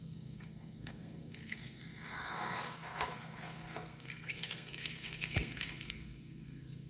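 Masking tape being peeled and crinkled off a painted panel in bursts, with a steady low electrical hum underneath.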